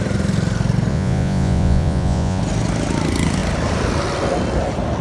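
A small vehicle engine running steadily on the move, with wind rushing over the microphone and road traffic passing.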